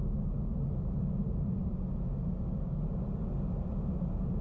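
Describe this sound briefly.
Car driving at a steady cruising speed, heard from inside the cabin: a steady low rumble of tyre, road and engine noise.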